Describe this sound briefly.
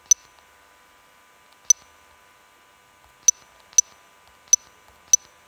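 Seven short, sharp user-interface tap clicks at uneven intervals, the sound a phone or app gives when an on-screen button is pressed.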